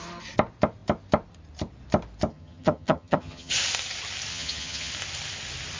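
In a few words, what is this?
chopping, frying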